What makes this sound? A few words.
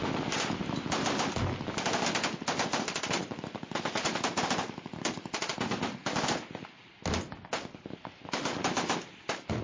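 machine gun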